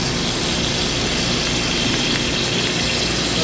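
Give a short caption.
Meat sizzling on a flat-top griddle over a steady kitchen hum.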